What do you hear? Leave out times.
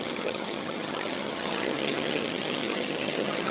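River water running steadily, with a couple of brief faint knocks.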